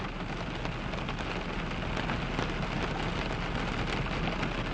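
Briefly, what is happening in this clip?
Steady rain pattering on a car's windshield and roof, heard from inside the cabin, with a constant low rumble underneath.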